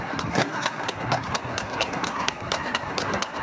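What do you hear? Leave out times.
Hooves of a horse pulling a two-wheeled tanga cart, clip-clopping rapidly and steadily on a paved road at racing speed.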